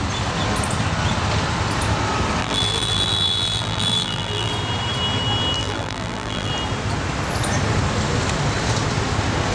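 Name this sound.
traffic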